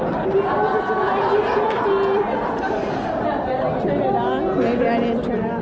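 Audience chatter: many people talking at once in a large hall, no single voice standing out.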